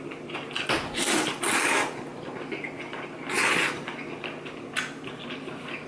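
Person eating rice noodles from a bowl of soup with chopsticks: three short, noisy slurps, the loudest about two seconds in and the last just before four seconds.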